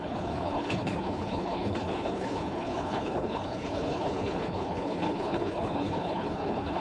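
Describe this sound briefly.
Electric train with nose-suspended traction motors, heard from inside the cab.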